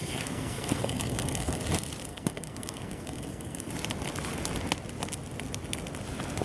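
Small fire of dry grass tinder and twigs crackling with scattered sharp pops as it catches.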